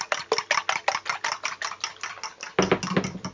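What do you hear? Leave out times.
Fork whisking beaten eggs in a glass bowl.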